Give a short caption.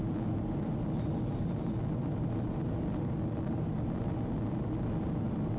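Steady engine and airflow noise inside the cabin of a Boeing 777-200ER in the climb: its Rolls-Royce Trent 892 turbofans running, heard through the fuselage as an even, deep drone.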